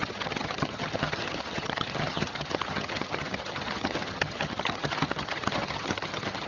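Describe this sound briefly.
Steady rain falling: an even hiss made of many small drop hits, with no let-up.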